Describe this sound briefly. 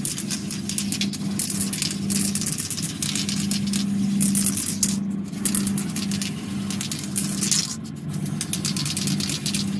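Small plastic model kit parts being handled on a work surface, with irregular clicking, tapping and rattling over a faint steady low hum.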